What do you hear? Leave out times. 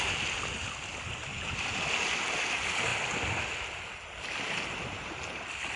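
Small Black Sea waves breaking and washing up a sandy shore.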